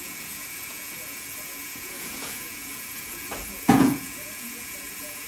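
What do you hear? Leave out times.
Food sizzling steadily under the lid of a covered frying pan on a gas hob.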